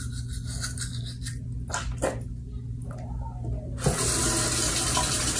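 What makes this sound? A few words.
water tap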